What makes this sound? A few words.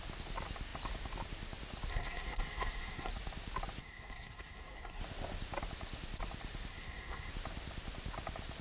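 nestling bird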